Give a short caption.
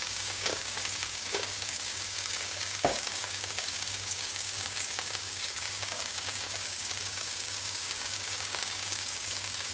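Burger patties sizzling in hot oil in a frying pan: a steady hiss with scattered pops and crackles of spitting fat.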